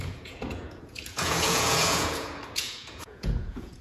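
A window shade being pulled down: a smooth swishing rush that swells and fades over about a second and a half, midway through. A soft low thump follows near the end.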